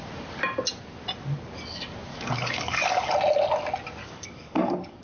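Red wine poured from a glass decanter into a wine glass: a splashing, gurgling stream lasting about a second and a half, a little under halfway in, with a short click about half a second in.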